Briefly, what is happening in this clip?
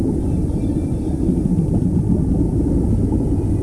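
Steady low underwater rumble with air bubbling, as picked up by a camera in a waterproof housing while air streams up from the divers' air-fed helmets and scuba gear.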